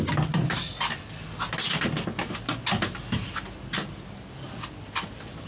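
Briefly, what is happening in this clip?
Small hooves tapping and clattering on a wooden pallet floor as goat kids walk about, in irregular clusters of quick clicks.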